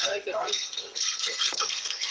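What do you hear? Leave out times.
Spoons and forks clinking and scraping against plates as several people eat at a table, many light clicks in quick, irregular succession.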